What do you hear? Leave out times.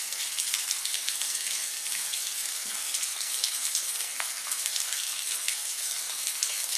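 Steady, gentle rain hissing.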